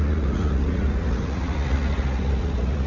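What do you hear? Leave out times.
Street traffic.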